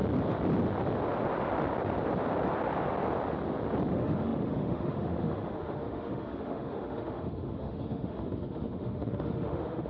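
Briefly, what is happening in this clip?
Wind noise buffeting the microphone of a camera on a BMW F800GS motorcycle riding at road speed.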